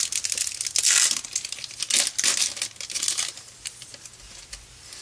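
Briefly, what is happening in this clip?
A Yu-Gi-Oh booster pack's foil wrapper being torn open and crinkled.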